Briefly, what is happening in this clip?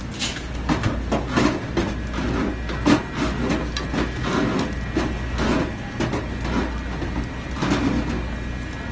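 Wooden chopsticks clicking and scraping against a stainless steel frying pan as pasta and bacon are stirred and tossed in sauce. There are scattered sharp clinks, some in quick clusters, over a steady low kitchen hum.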